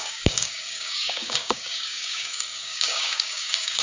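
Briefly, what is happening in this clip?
Mustard seeds, urad dal and dried red chillies sizzling in hot coconut oil in a clay pot, a tempering, with many sharp pops and crackles from the mustard seeds.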